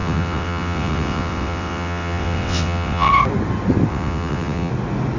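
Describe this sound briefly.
Steady roadside traffic of passing cars, broken by about four short, shrill whistle blasts from a traffic police whistle, with voices talking.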